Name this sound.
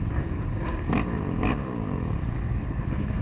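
motorcycle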